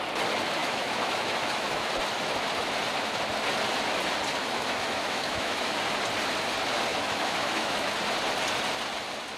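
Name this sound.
rain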